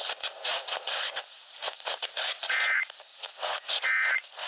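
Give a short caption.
Midland emergency radio's speaker crackling with static clicks.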